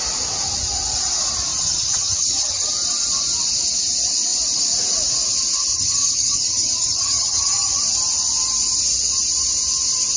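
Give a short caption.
A steady, high-pitched chorus of cicadas singing in the trees, holding unbroken throughout.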